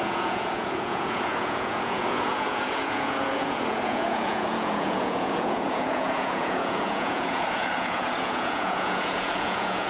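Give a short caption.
A pack of street stock race cars with their engines running hard at racing speed around the oval.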